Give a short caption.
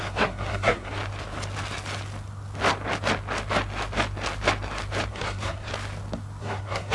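Soap-soaked IKEA loofah squeezed by hand in a basin of lather: wet foam squelching and crackling.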